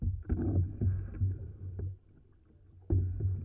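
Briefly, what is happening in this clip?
Paddling an open canoe: water splashing and gurgling along the hull.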